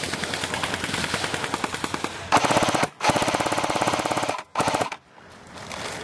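Airsoft M60 replica firing on full auto: a rapid stream of shots, loudest in three long bursts from about two and a half to five seconds in, with short breaks between them.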